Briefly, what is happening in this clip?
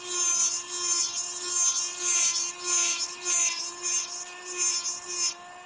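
Small handheld micro-motor with a conical burr switched on and running at a steady whine, grinding acetate in repeated short passes that come and go as the burr bites.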